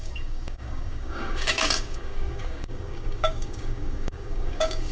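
A plastic spoon clinking and scraping in a non-stick pan while whole spices (fennel seeds, dried red chillies, cloves, cinnamon) are added and stirred: a few short clinks, each leaving a brief ring from the pan, over a steady low hum.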